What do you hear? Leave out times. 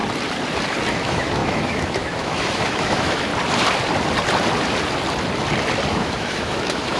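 Sea washing against rocks, with wind blowing across the microphone.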